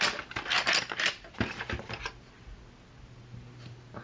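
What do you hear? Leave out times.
Handling noise from a cardboard box of Crayola colored pencils on a wooden desk.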